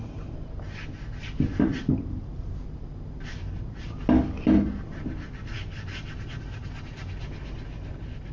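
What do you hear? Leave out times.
Watercolour brush stroking and dabbing on paper, a faint scratchy brushing.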